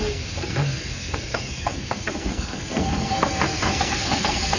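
Steam locomotive rolling slowly past at close range: a steady hiss of steam with scattered clanks and knocks from the wheels and running gear. A thin steady tone joins in about three seconds in.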